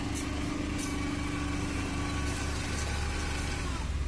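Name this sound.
truck engine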